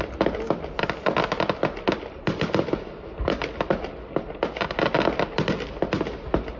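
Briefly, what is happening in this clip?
Fireworks display.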